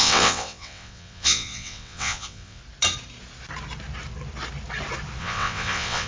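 A hand-pump spray bottle misting in three short spurts. After that, a roll of paper is handled and unrolled with a soft rustle over a steady low hum.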